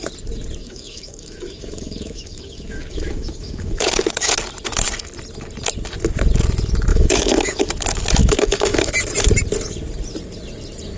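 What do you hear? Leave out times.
Small birds at a plastic-bottle feeder of sunflower seeds: several bursts of wing flapping, with scrabbling, pecking and tapping on seeds and plastic. A few faint high chirps come between the bursts.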